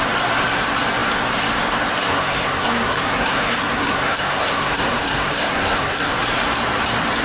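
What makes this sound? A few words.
stopclock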